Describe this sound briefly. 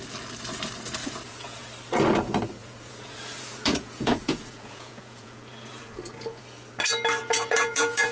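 Cooking in a small kitchen: crumbled sausage stirred in a skillet.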